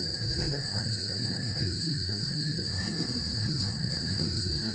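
Night chorus of crickets and other insects, a steady trilling at several high pitches, over a low continuous rumble.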